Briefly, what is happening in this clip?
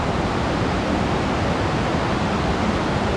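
Waterfall and mountain stream in heavy flood flow, a steady dense rush of water.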